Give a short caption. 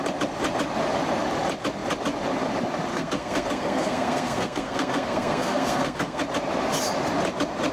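Allegro high-speed electric train (Sm6, an Alstom Pendolino) approaching with a growing rumble.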